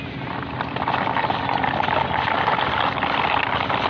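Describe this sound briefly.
Rustling and crackling of grass and dry dirt as toy trucks are pushed through them, with a faint low hum underneath.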